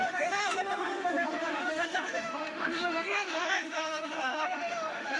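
A crowd of many people talking over one another, a steady jumble of overlapping voices.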